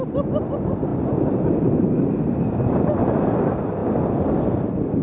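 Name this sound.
wind noise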